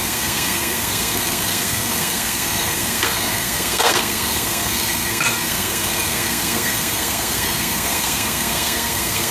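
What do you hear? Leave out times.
Industrial coolant-sludge vacuum and filter machine running with a steady hiss of air.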